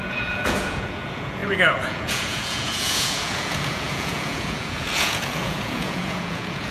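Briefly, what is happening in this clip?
Seba FR1 inline skates on 80 mm wheels rolling over smooth concrete.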